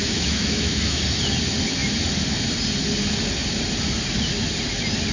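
Steady hiss of outdoor background noise, even throughout, with faint low murmurs beneath.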